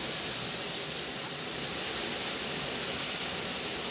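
Steady hiss of steam from the oil-fired 18 201 steam locomotive as heavy oil is sprayed into its firebox and the fire catches.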